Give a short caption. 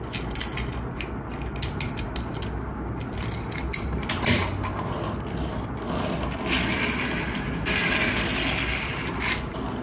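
Die-cast toy cars and a plastic toy car-carrier truck being handled on a wooden table: scattered sharp clicks and clacks of small plastic and metal parts, with a toy car's wheels rolling over the wood and up the carrier's ramp at times.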